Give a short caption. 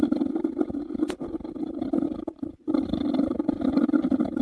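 Hand tools, a card scraper and a hand plane, worked in quick repeated strokes across an oak board, scraping and shaving away the ridges left by the saw cuts.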